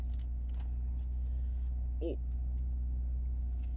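VW Lupo 1.4 16V petrol engine idling steadily, heard from inside the cabin as a constant low rumble; it is running smoothly. In the first two seconds a few clicks and a short rattle come from the dashboard CD player as its button is pressed and the disc ejects.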